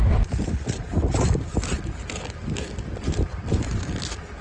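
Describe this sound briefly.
A steady low rumble.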